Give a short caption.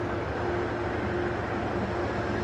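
Diesel locomotive engine running hard during a self-load test, a steady heavy drone with a held tone over it that drops in and out.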